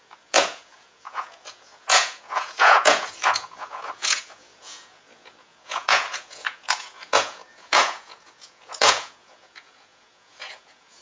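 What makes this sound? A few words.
laptop case clips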